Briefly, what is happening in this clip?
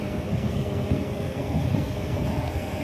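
Wind buffeting the phone's microphone: a steady low rumble with no other clear sound.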